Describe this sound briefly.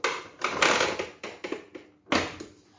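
Screwdriver and hands working the plastic housing of a CNY embroidery machine: scraping, clicking and rattling of plastic in short bursts as the cover is loosened and pulled off.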